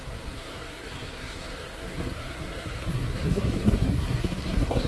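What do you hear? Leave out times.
Wind buffeting the microphone of a camera on a mountain bike ridden fast, with the tyres and frame rumbling and rattling over the street.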